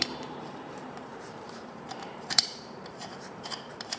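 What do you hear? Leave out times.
Strain-relief cord connector being twisted tight around a power cord in a metal single-gang electrical box.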